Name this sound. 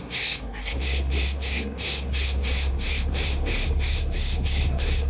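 spray can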